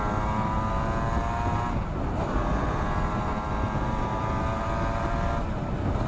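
Suzuki RGV250 VJ22's two-stroke V-twin running through Arrow exhausts under acceleration, the revs climbing, dropping briefly at two upshifts about one and a half and five and a half seconds in, then climbing again. The engine is being run in, kept under about 7,000 rpm. Wind rushes on the microphone throughout.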